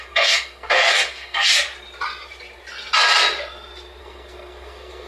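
A run of short scraping rubs, four about half a second apart, then a louder one about three seconds in, followed by a faint steady high whine.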